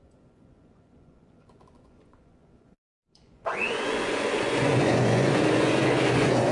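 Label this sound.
hand mixer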